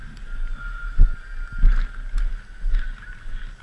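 Camera handling noise: an uneven low rumble with a few sharp knocks, the loudest about a second in and again near two seconds, as an action camera is jostled against a snow-covered ski jacket.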